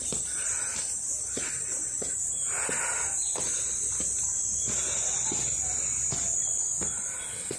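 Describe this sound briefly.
Insects chirring steadily in a high, even band, with footsteps on a stone path at a walking pace.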